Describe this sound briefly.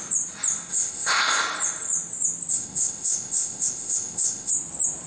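Black redstart nestlings begging: a steady stream of rapid, high-pitched repeated calls that starts suddenly as the adult arrives with food.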